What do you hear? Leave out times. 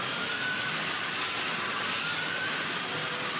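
Electric slot cars running on a large multi-lane track, their small motors whining and rising and falling in pitch as they speed up and slow through the corners, over a steady hiss.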